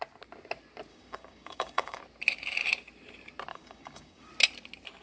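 Small plastic toy figurines being picked up and set down by hand on a wooden surface: a scatter of light clicks and taps, with one sharper knock about four and a half seconds in.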